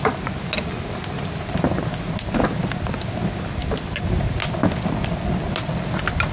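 Wood fire crackling, with irregular sharp pops over a low steady rumble.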